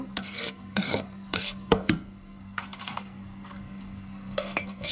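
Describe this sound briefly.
Perforated steel spoon stirring and levelling cooked biryani rice in a large aluminium pot, with repeated scrapes and clinks of metal on the pot.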